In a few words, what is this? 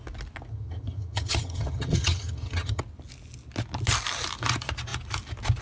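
cardboard packaging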